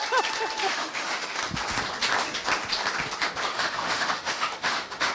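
A small group of people applauding, with a short voice calling out in the first second.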